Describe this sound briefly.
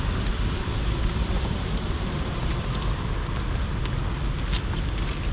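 Steady outdoor background noise with a low rumble and a few faint ticks.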